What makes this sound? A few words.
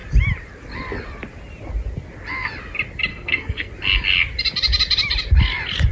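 great reed warbler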